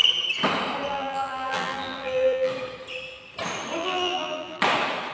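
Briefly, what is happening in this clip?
Badminton rackets hitting a shuttlecock back and forth in doubles rallies.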